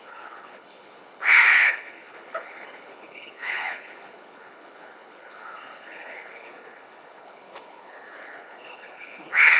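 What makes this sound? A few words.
crow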